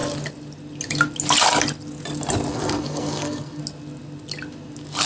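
Water splashing and sloshing in a metal pot of soaked fava beans, with two louder splashes, about a second in and near the end, over a faint steady hum.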